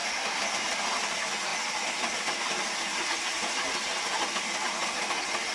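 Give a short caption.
Large sawmill band saw running, its blade cutting a log lengthwise with a steady high hiss.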